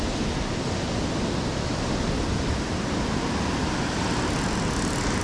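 Wind buffeting the microphone as a steady rumble over the wash of ocean surf breaking and running up the beach.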